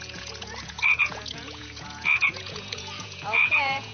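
A frog calling: three short double croaks, about one every 1.2 seconds.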